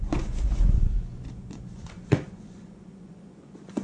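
Handling noises as a cardboard box is lifted out of a packed box: low rumbling bumps in the first second, then a few sharp taps and knocks, the loudest about two seconds in.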